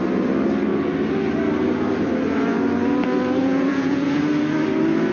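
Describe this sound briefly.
Racing superbike engines at high revs, their pitch climbing through upshifts and dropping on downshifts as the bikes run wheel to wheel.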